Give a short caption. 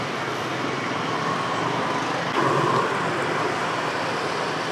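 Steady noise of traffic on a busy street.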